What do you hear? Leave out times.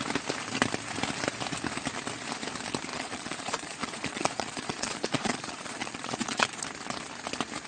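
Kitchen knife chopping vegetables on a wooden cutting board: irregular sharp taps of the blade striking the board, some in quick runs, over a steady hiss of rain.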